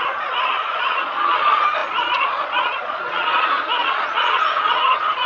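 A flock of chickens clucking and calling continuously, many birds at once.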